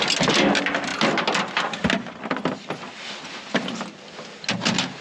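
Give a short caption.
A hound being loaded into an aluminum diamond-plate dog box on a pickup bed: scuffling and rustling.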